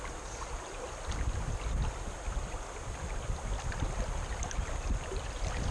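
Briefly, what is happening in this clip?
River current flowing and sloshing around a camera held at the water's surface: a low, uneven rumble that surges and eases, with wind buffeting the microphone.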